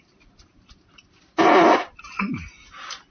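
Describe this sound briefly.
Eating sounds: a metal spoon clicking and scraping against a ceramic bowl of soup, with chewing and mouth noises.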